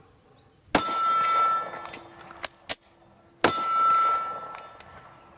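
Two shots from a Glock 48 9mm pistol, about two and a half seconds apart. Each is followed by about a second of clear metallic ringing that fades out.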